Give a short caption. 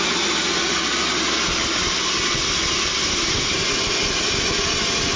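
Large vertical band sawmill running steadily as its blade saws lengthwise through a big log fed along the carriage.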